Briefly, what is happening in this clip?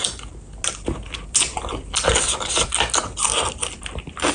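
Chewing and biting on gravy-coated chicken feet and rice eaten by hand: a continuous run of short, sharp mouth noises.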